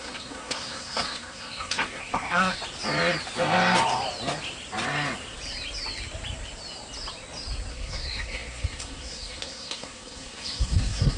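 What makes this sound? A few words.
chicken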